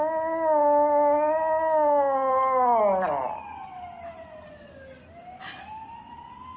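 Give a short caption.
Small poodle howling in long, wavering, siren-like howls.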